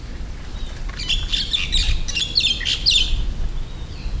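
A bird sings a quick run of high chirps for about two seconds, starting about a second in, over a steady low rumble.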